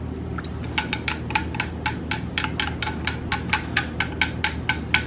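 Metal straw stirring a mixed drink in a glass, clinking against the side about four times a second; the stirring starts about half a second in.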